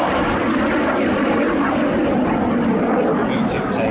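Rolls-Royce Viper 102 turbojet of a BAC Jet Provost T.3A flying past, loud and steady.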